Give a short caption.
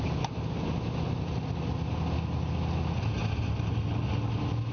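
A dirt oval race car's engine running hard at racing speed, heard from inside the cockpit, its pitch rising and falling as the car goes around the track.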